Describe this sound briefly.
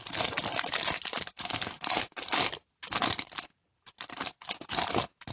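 Wrapper of a 2015 Score football card value pack being torn open and crinkled.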